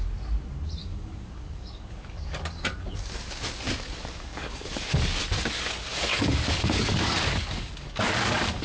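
Cardboard box lined with loose plastic sheeting being handled and set down: the plastic crinkles and rustles for several seconds from about two and a half seconds in, with a few dull thumps of the box, then two short rustles near the end.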